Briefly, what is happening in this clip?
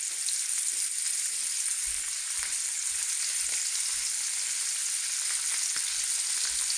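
Marinated anchovies deep-frying in hot oil in a pan, a dense, steady sizzle.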